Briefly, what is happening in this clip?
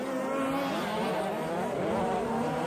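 Radio-controlled short course race cars' engines revving up and down as several cars race around the track together, their pitches overlapping and rising and falling.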